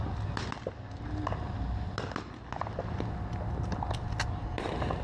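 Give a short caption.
Scattered shotgun shots from hunters around the dove field: a dozen or more sharp pops at irregular intervals, some louder and others fainter, over a low steady background noise.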